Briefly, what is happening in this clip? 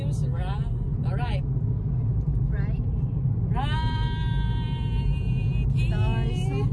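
Steady low rumble of a car's cabin on the move, with women's voices over it.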